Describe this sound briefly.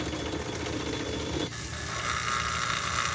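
Small metal-turning lathe running under power, turning a taper on a model engine connecting rod held between centres.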